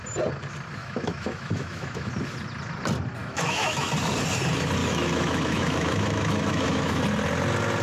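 Handling knocks as someone gets into a van, the driver's door shutting about two and a half seconds in, then the van's engine starting and settling into a steady idle.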